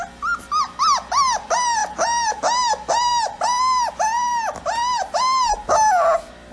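A dog whimpering: a long run of short high whines, each rising and falling in pitch, two to three a second, stopping about six seconds in.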